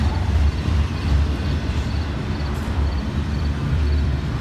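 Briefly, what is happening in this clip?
Intermodal freight cars, double-stack well cars and spine cars, rolling past close by: a steady rumble of steel wheels on the rails.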